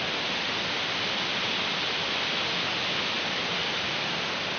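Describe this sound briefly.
Waterfall cascading over rocks.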